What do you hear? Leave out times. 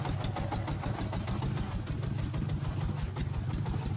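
Công nông farm truck's 24-horsepower single-cylinder diesel engine chugging in a rapid, even beat as it hauls a load of sand through mud.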